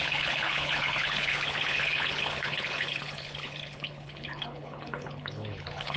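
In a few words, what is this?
frying oil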